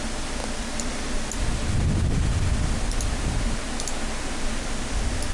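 A handful of faint computer mouse clicks, some in quick pairs, over steady microphone hiss.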